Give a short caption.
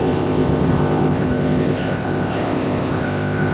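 Heritage train hauled by an E.636 electric locomotive running along the line: a loud, steady rumble of wheels and running gear with a thin, steady high tone over it.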